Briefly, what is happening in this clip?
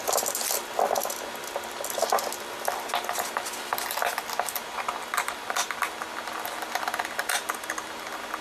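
Irregular small clicks and taps of a screwdriver and stiff wires being worked into the metal and plastic body of a 240 V NEMA 6-50 receptacle, over a faint steady low hum.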